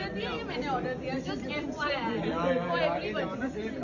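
Several people talking over one another: lively, overlapping conversational chatter.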